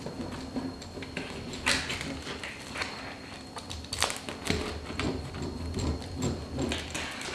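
Metal pizza-cutter wheel rolling through a pizza in a cardboard box: a series of short crunches and scrapes as the wheel cuts the crust and runs against the cardboard beneath.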